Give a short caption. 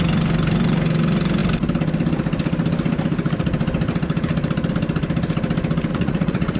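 Small outrigger boat's engine running steadily under way.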